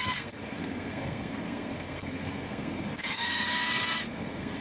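Electric precision screwdriver whirring in two short runs as it backs out laptop hinge screws. The whine rises in pitch as the motor spins up. One run ends just after the start, and the second lasts about a second, beginning just after three seconds in.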